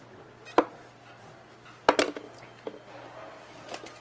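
Kitchen knife and slabs of sunfish flesh knocking on a plastic cutting board during cutting: a sharp knock about a second in, a louder one near the middle followed by a short clatter, then a few lighter taps.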